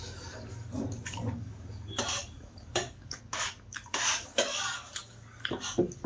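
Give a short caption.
A person eating by hand, close to the microphone: wet mouth clicks and smacks while chewing, with fingers working food on a steel plate.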